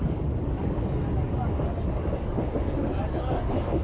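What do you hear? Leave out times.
A MEMU electric multiple-unit passenger train running, heard from its open coach doorway: a steady, loud rumble of wheels on rail.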